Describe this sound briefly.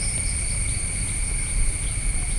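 Field insects, crickets, chirring steadily in two constant high tones over a low rumble.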